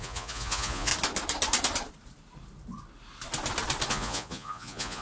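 Domestic pigeons in a loft, wings flapping in quick runs of beats twice, with a pause between, and some cooing.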